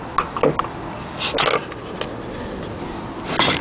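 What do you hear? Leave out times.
Irregular sharp metallic clicks and clinks from the parts of a hand-crank Singer 99K sewing machine being handled, about a dozen in all, some with a brief ringing tail.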